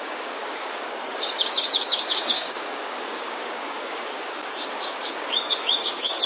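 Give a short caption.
Grey-streaked flycatcher calling.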